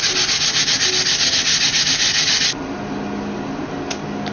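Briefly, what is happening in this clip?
Chinese yam (nagaimo) being grated on a hand grater.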